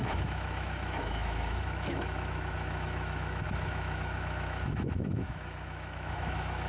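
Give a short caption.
Cat compact track loader's diesel engine running steadily at idle, with several brief louder surges as the hydraulics work the six-way dozer blade.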